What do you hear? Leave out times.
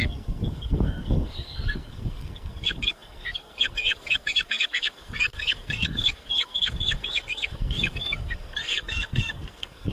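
Ospreys calling.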